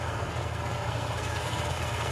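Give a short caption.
New Holland combine harvester running steadily while cutting standing wheat: a continuous engine drone mixed with the whirr of the header and threshing machinery.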